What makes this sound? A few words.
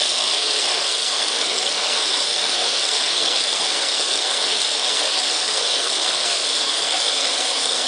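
RC vehicle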